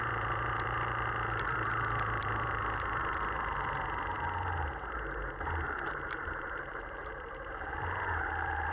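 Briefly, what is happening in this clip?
Motorcycle engine running through heavy rain, its pitch rising and falling as the throttle opens and closes, over a steady hiss of rain.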